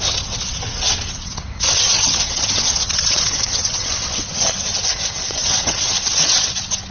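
Dry oak leaves rustling and crinkling as a gloved hand stirs through them, uneven and getting louder about one and a half seconds in.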